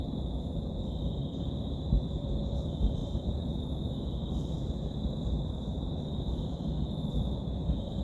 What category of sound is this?
Soundscapes > Nature